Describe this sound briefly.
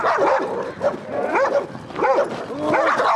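East European Shepherd dogs barking and yelping.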